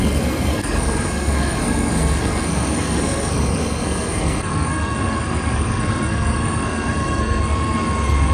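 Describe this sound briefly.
Helicopter cabin noise: a steady, loud drone of engine and rotor with a thin steady whine above it. The tone shifts suddenly a few times.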